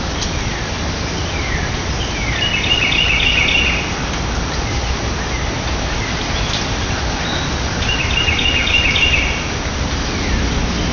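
Animal calls in trees: about every six seconds a short burst of rapid high-pitched pulses, with several brief falling whistle-like notes in between and more of them near the end, over a steady low rumble.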